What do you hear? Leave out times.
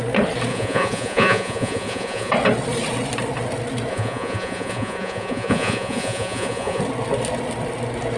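Wooden spatula scraping and knocking against a non-stick frying pan.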